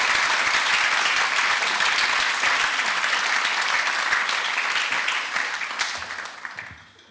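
Audience applauding, dense and steady, dying away near the end.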